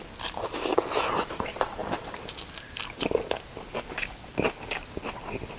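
Close-miked chewing of a fresh shrimp-and-lettuce spring roll: wet mouth sounds with many irregular short clicks, and a denser spell of chewing about a second in.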